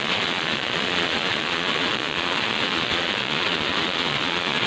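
Steady rush of a fast-flowing stream running over rocks, with no change in level.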